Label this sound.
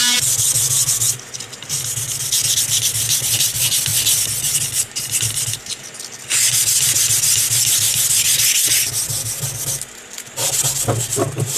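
sander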